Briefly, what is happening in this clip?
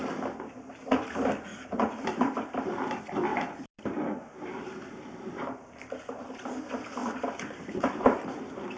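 Sewer inspection camera's push cable being pulled back out of the pipe and fed onto its reel, with a steady run of irregular clicks, knocks and rattles over a low hum.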